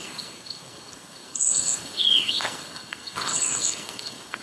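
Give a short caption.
Natural outdoor ambience.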